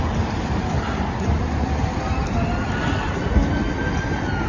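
Steady low rumble of wind and road traffic, with a faint ambulance siren from about one and a half seconds in, its pitch slowly gliding up and then down.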